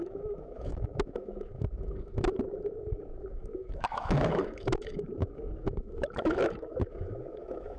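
Pool water sloshing and gurgling right at the microphone, with many irregular knocks and two louder rushes of water a little past halfway.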